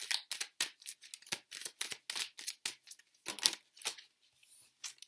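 Tarot deck being shuffled by hand: a rapid, irregular run of crisp snaps and flicks of card stock, several a second.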